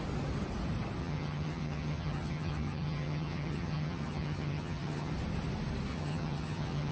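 Several jacquard power looms running together: a steady, dense mechanical noise from the looms and their overhead jacquard heads.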